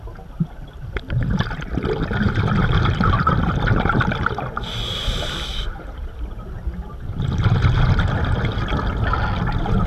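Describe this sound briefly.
Scuba diver breathing through a regulator, heard underwater.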